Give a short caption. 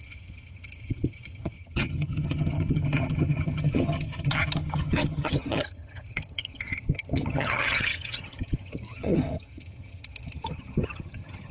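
Water gurgling and sloshing around a camera held underwater, in irregular bursts with a low rumble and scattered clicks and knocks.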